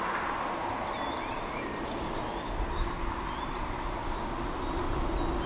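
Dutch level crossing warning bell ringing steadily as the crossing activates, with the low rumble of an approaching train growing from about halfway through.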